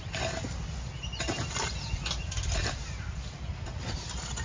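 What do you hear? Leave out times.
Hoes scraping and chopping through dry grass and soil in irregular strokes.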